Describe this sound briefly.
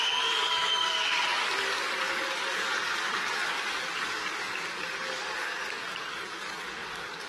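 Audience applauding after a speech.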